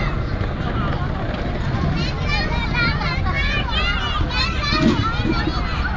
In the park's kids game area, Traffic sound, The park gathers a lot of children every night